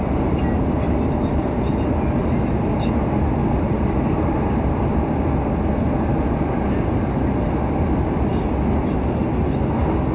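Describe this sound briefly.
Copenhagen Metro AnsaldoBreda driverless train running at speed through a tunnel, heard from inside the front car: a steady, low rolling noise of wheels on rail.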